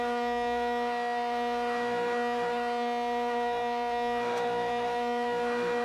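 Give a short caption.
RC airplane's motor and propeller running at a steady pitch, heard loud and close from the camera on board, with short rushes of wind noise a few times as the plane banks.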